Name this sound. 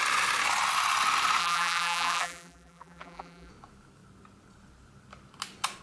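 movie camera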